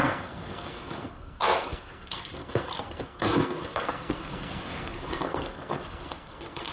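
A cardboard shipping box being opened: a dull knock as the box is set on the counter, then irregular scratchy clicks and rasps as the packing tape is picked at and cut, with a louder stretch of tape and cardboard tearing near the end.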